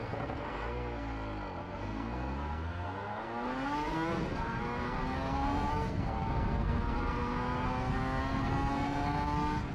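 Honda NSR 125 two-stroke single-cylinder engine pulling away and accelerating through the gears: the engine note dips, then climbs, drops sharply at two upshifts, and climbs slowly again. Wind buffets the microphone, which has lost its foam windscreen.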